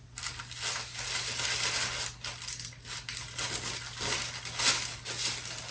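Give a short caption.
Paper towel wrapping crinkling and rustling as it is pulled off a potted plant by hand, faint and uneven.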